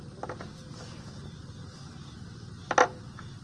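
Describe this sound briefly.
A burning pine-sap and charcoal fire starter crackling, with about five scattered sharp pops.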